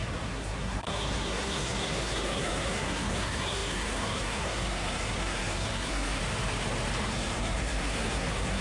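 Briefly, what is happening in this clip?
Heavy Hino diesel trucks passing on a rain-soaked road: a low engine drone over a steady hiss of rain and tyres on wet tarmac.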